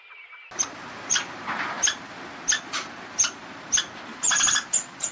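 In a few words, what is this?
squirrel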